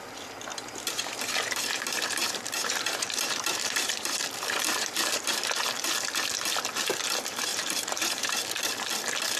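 Soft, busy ticking and crackling at a pot of hot, creamy potato soup as roux is crumbled in and stirred with a wire whisk to thicken it. It starts about a second in.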